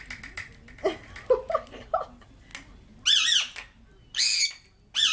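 Lovebird squawking angrily: a few short chirps and clicks, then three loud, harsh squawks about a second apart. The bird is agitated and scolding at an object near it.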